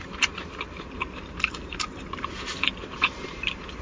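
Close-up chewing of a mouthful of buttered corn kernels, with irregular short mouth clicks.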